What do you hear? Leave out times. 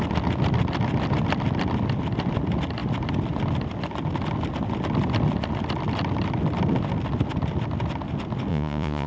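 Wind rushing and buffeting over the microphone of a camera hanging under a rising weather balloon, a steady rumbling noise that swells and dips.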